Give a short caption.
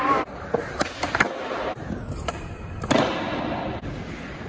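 Skateboards doing flatground tricks on a smooth concrete floor: wheels rolling, broken by about a dozen sharp cracks of tails popping and boards landing.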